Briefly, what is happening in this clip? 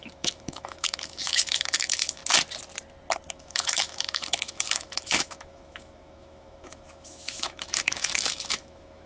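Foil wrapper of a 2015-16 SP Authentic hockey card pack being torn open and crinkled by hand, in three bursts of crackling with a couple of sharp snaps. Scattered light clicks come from the cards being handled.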